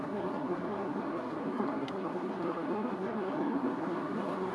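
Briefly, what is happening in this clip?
Steady road and engine noise of a car driving at a constant speed, heard from inside the cabin.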